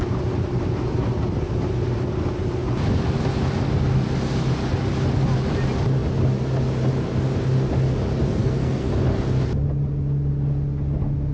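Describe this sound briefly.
A 150 hp outboard motor driving an open skiff at speed: a steady engine drone under the rush of wind on the microphone and water from the wake.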